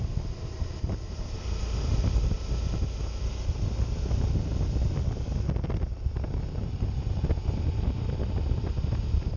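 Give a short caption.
Heavy wind rushing over the microphone of a moving motorcycle, with the Suzuki DL650 V-Strom's 645 cc V-twin engine running steadily beneath it.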